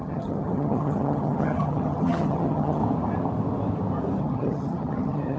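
Low rumble of a passing vehicle, building to its loudest about halfway through and then easing off, with faint voices over it.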